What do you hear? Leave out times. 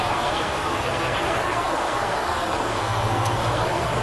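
Outdoor ambience: a steady faint hiss and low hum.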